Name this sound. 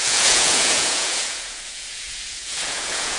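sea waves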